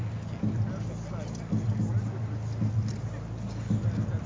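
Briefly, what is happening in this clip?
Indistinct murmur of voices over a steady low hum.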